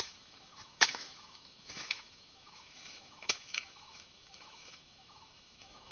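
A digging tool striking into forest soil and dry leaf litter: about six sharp strikes in the first half, the loudest about a second in, then quieter scraping and rustling.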